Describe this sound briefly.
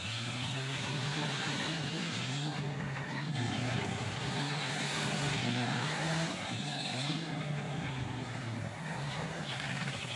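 Pickup truck engines in a demolition derby revving hard, their pitch rising and falling again and again as the trucks reverse and charge, with a few sharp bangs of the trucks colliding.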